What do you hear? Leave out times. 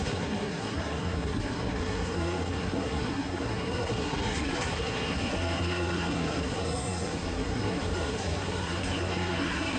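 An HCMT electric multiple-unit train passing.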